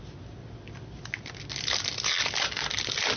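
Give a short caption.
Trading card pack wrappers being torn open and crinkled by hand.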